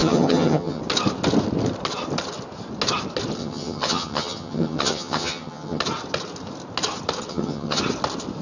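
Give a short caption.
Boxing-gloved punches landing on a hanging heavy bag.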